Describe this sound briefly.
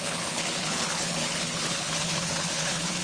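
Steady machine drone with a constant low hum and a rushing hiss over it, unchanging throughout.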